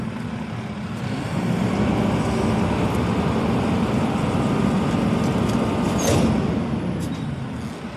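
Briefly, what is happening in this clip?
McNeilus rear-loader garbage truck cycling its hydraulic packer to compact bulky trash. The engine runs steadily and revs up and down with the compaction stroke, with a few sharp knocks and bangs from the hopper.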